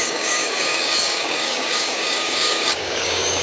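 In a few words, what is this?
angle grinder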